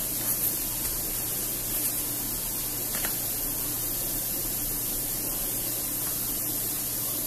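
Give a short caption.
Steady hiss with a faint low hum, the recording's background noise.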